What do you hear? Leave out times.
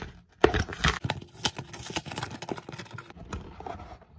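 A cardboard mailer being torn open by hand.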